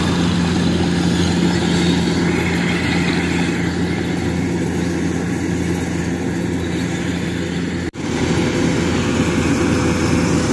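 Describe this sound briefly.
Kubota DC-105 rice combine harvester running steadily under load as it cuts and threshes rice.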